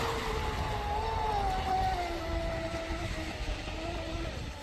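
Electric motor of a carbon fiber RC speedboat whining at speed, its pitch sliding slowly down and fading out near the end, over low wind and water rumble.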